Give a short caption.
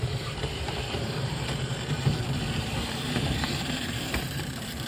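00 gauge model steam locomotive and van running along the track: the motor's hum and the wheels rumbling on the rails.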